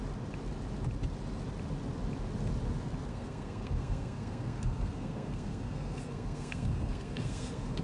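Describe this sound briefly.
Inside the cabin of a 2014 GMC Terrain driving on a wet road at about 33 mph: a steady low rumble of tyres and the 2.4-litre four-cylinder engine, with rain on the windshield, the wipers running and scattered light clicks.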